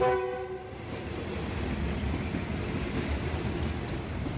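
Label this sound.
diesel railcar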